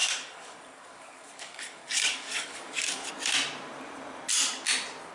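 Glock pistol being reassembled by hand: the steel slide scraping and clicking as it is worked back onto the polymer frame. A sharp click just after the start, a run of brief scrapes, then two louder clacks about half a second apart near the end.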